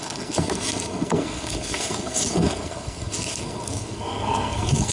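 Cardboard box and insert card being handled: a couple of sharp taps and a few short scraping rustles.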